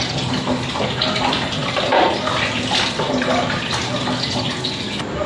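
Water running from a tap into a bathroom sink and splashing as someone washes at the basin, with one louder splash about two seconds in.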